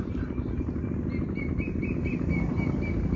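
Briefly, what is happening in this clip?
Outdoor rural ambience.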